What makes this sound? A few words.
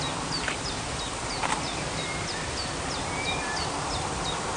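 bird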